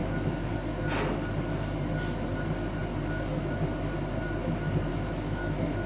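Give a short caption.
LG heat pump tumble dryer running: a steady mechanical hum and rumble from its compressor, fan and turning drum, with a few faint clicks.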